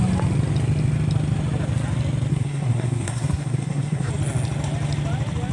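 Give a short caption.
Small motorcycle engine running steadily close to the microphone.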